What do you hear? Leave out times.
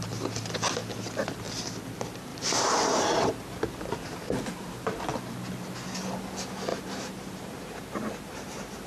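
A fountain pen gift box and its packaging being handled on a desk: soft rustles of paper and card, with light taps and clicks.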